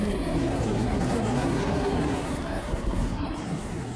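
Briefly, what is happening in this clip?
A steady rushing noise that swells and eases gently, with no clear pitch or rhythm.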